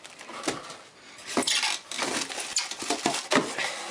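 Cardboard box and plastic-bagged cables being handled: irregular rustling with a few light knocks as packing is moved around.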